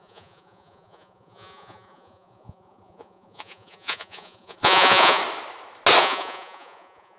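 Three 9mm pistol shots from a Ruger MAX-9 micro-compact in a Mozambique drill: two quick shots about a third of a second apart, then a third about a second later. Each shot leaves a short echoing tail.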